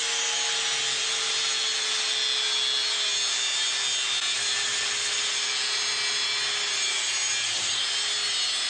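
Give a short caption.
Handheld DeWalt angle grinder with a cut-off wheel cutting perforated steel angle, making two cuts. Each cut starts with the motor whining up to speed, runs under the grinding of wheel on steel, and ends with the whine falling away as the wheel spins down.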